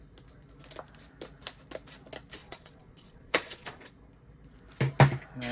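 Scissors cutting through a stiff clear plastic blister pack: a run of small scattered clicks and crackles from the plastic, with one much louder crack about three seconds in.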